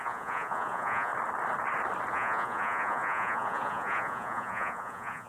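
Audience applauding, heard through a muffled, narrow-sounding cassette recording. The clapping holds steady and fades out near the end.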